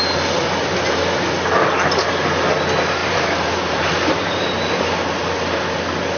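Heavy diesel demolition excavator running steadily under load, a constant low engine note under a broad mechanical din. A few sharp knocks and cracks of concrete debris come about two seconds in.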